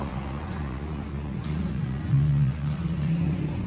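Steady low engine rumble of a motor vehicle, swelling louder for about half a second around two and a half seconds in.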